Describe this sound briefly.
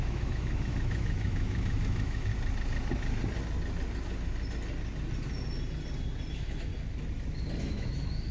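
Steady low rumble of a car and its surroundings, a continuous noisy drone with no distinct events.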